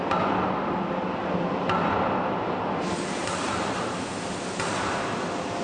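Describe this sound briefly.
C90-250kJ fully hydraulic 10-ton closed die forging hammer working a hot forging.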